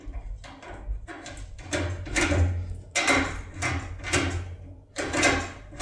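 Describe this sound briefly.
A foil-wrapped ABUS impression pick being rocked up and down in the keyway of an ABUS euro-profile cylinder lock to open it.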